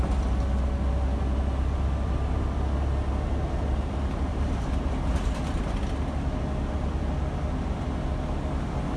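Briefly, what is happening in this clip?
Scania DC9 five-cylinder diesel of a Scania N94UD double-decker bus idling, heard from inside on the upper deck.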